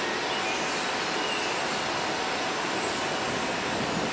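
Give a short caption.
Trolleybuses running along a city street, a steady vehicle and traffic noise.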